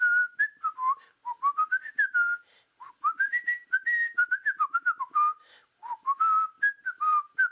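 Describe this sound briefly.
A person whistling a tune alone, in quick short notes.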